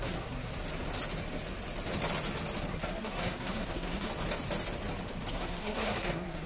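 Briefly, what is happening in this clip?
Steady engine and road noise heard from on board a moving vehicle, with a constant low rumble and frequent short rattles.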